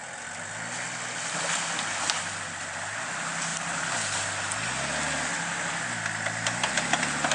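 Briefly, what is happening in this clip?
Off-road 4x4's engine working through mud and water, its revs dropping and rising several times.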